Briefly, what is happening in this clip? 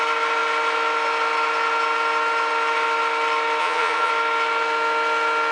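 Jointer running with a steady motor whine as a solid oak board is fed over its cutterhead. The rough cutting noise comes and goes.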